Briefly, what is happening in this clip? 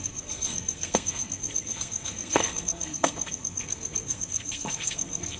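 Tennis rally.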